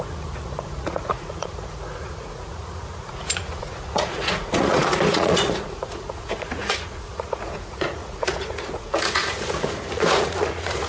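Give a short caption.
Footsteps crunching and scuffing on grit and rubble on a brick floor, irregular.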